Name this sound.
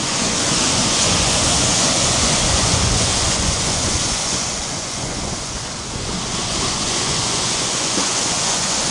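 sea surf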